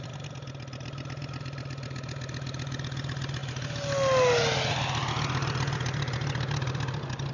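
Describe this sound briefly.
Moki 250 five-cylinder radial engine in a large scale La-7 model running at idle as the plane taxis.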